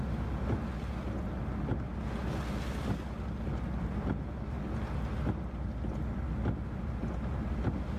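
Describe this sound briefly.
Heavy wind buffeting the microphone over the steady hiss of torrential rain, with a constant deep rumble and brief louder gusts.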